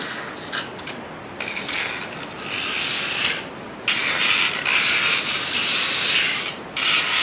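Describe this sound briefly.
Blue painter's tape being pulled off the roll in several crackling strips and pressed down onto paper.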